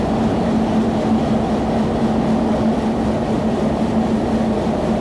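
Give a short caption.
GE GEU-20 diesel-electric locomotive running steadily as it creeps past, a constant engine drone with a steady low hum and no change in pitch.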